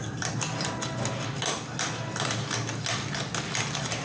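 A spoon clinking and scraping against a glass mixing bowl while it stirs a thick creamy mixture, with irregular sharp taps about twice a second.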